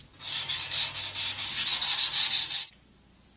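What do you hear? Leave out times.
Hand sanding on the wet, grey-primed metal hood of an antique toy dump truck.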